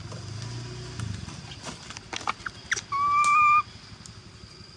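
A baby macaque gives one short, steady, whistle-like coo about three seconds in, with a few faint clicks shortly before it.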